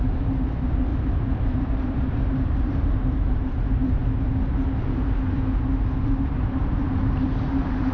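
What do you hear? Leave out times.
Wind noise on a bike-mounted action camera's microphone while cycling, with road noise and a steady hum throughout.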